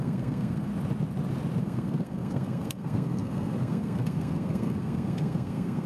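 De Havilland Beaver floatplane's engine and propeller running steadily, heard from inside the cabin, as the plane comes in low over the water to land. A brief click about halfway through.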